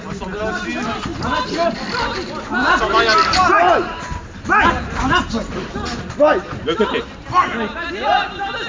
Rue de Sorel, Précy-sur-Oise, France - L'essentiel est invisible pour les yeux
Match de championnat de France / poule Nord de Cécifoot opposant Précy-sur-Oise et Schiltigheim.
Blind foot match of the French League / Nord pool, opposing Précy-sur-Oise and Schiltigheim.
Zoom H5 + clippy EM272
France métropolitaine, France